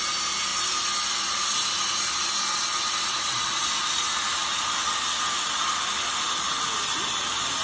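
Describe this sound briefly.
Hydraulic fibre baler's motor and pump running with a steady high-pitched whine and hiss.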